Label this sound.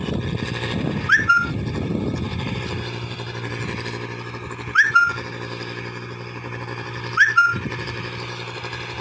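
combine harvester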